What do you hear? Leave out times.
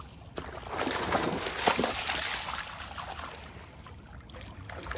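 Small waves breaking and washing over a rocky shore.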